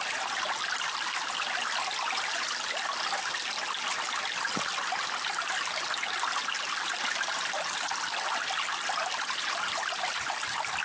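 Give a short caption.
Small shallow stream trickling over stones, a steady running-water sound.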